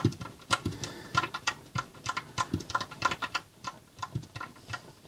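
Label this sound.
drain plug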